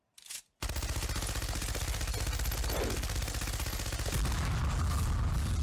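Sustained machine-gun fire, very rapid shots in one unbroken stream starting about half a second in. A heavier low rumble builds under it for the last second and a half before it cuts off suddenly.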